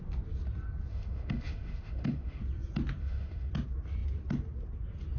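A ball of naan dough slapped between the hands, five even slaps about three-quarters of a second apart, with lighter pats in between.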